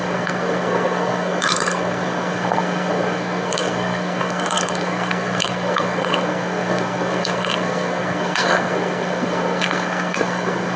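Close-miked chewing of fried rice with chicharon bituka (crispy fried pork intestine), with about a dozen sharp, irregular crunches as the crispy bits are bitten through.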